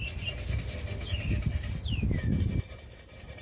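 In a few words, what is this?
wire brush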